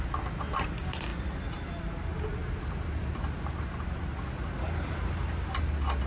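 A few sharp metallic clicks and clinks as a hand tool is fitted to and turned on a radiator's valve, over a steady low rumble.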